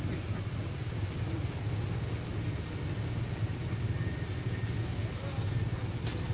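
Police motorcycles and cars idling, a steady low engine rumble.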